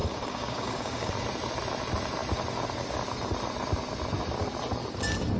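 Water simmering faintly in a pot where artichokes are steaming in a steamer basket, with small irregular pops.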